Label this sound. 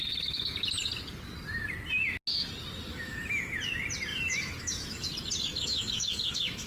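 birdsong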